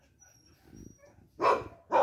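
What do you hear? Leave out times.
A dog barking.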